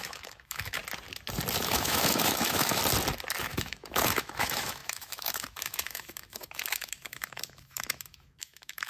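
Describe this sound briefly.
Crinkly plastic packaging being handled.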